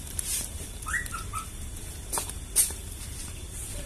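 A puppy gives a few faint, short high-pitched whimpers about a second in, followed by a couple of soft knocks.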